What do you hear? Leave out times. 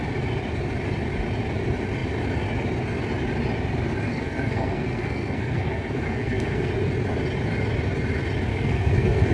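Express train of LHB coaches hauled by an electric locomotive passing close at speed: a loud steady rumble of wheels on rail with rhythmic clickety-clack.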